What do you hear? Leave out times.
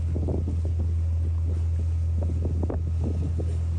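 Wind rumbling on the microphone aboard a moving boat.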